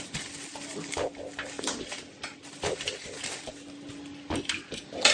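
Plastic packaging and bubble wrap rustling and crackling in the hands, with scattered clicks of a plastic toy blaster being handled, over a faint steady low hum.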